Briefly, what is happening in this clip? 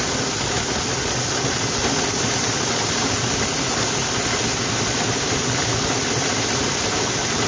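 Motorized corn sheller running steadily while shelling corn, a loud, even machine noise with shelled kernels spraying out of its chute.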